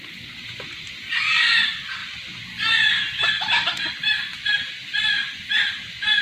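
Red junglefowl rooster calling: one longer call about a second in, then a run of short clucking notes, roughly two a second, that stops shortly before the end.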